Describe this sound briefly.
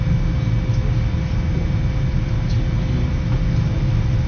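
Boeing 787-9 cabin noise heard from a window seat over the wing: a steady low rumble with a few steady whining tones from the idling engines and air systems as the airliner is pushed back.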